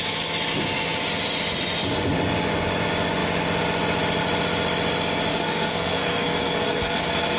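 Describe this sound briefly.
Automatic spray painting machine for cabinet doors running with a steady hum.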